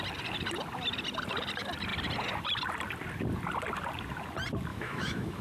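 Water sloshing and lapping as people wade and drag a fishing net through a river, with small splashes and a few short, high chirps in the latter half.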